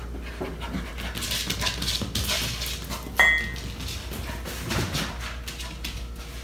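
Samoyed puppy panting in quick rhythmic puffs. About three and a half seconds in there is a sharp click with a brief high ring, the loudest sound, followed by a few soft knocks.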